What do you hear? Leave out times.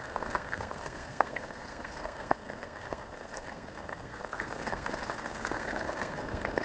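Mountain bike tyres rolling over a dirt trail strewn with dry leaves: a steady crackling rush dotted with many small clicks and rattles.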